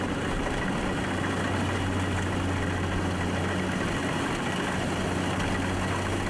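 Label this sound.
combine harvester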